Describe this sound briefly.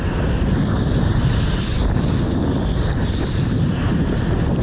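Wind buffeting an action camera's microphone over rushing sea water and surf, a steady low rumble.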